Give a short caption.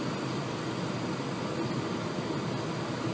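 Steady road and engine rumble of a moving car, heard from inside the cabin.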